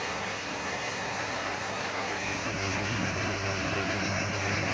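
Water churning and rushing below a river lock gate, with a steady low mechanical hum that grows louder about three seconds in.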